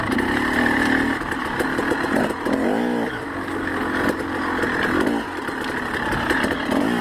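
KTM enduro dirt bike engine revving and backing off under hard riding, its pitch rising and falling, with a sharp rev up and down about three seconds in. Knocks and clatter from the bike over rough ground.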